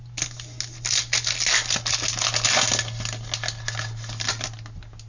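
A foil Panini Prizm basketball trading card pack being torn open and crinkled by hand: a few seconds of tearing and crackling foil, dying down to lighter crinkles near the end.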